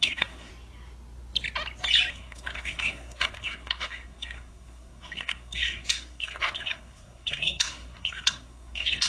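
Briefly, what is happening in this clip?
Budgerigars chirping and chattering: quick runs of short, high calls that come and go.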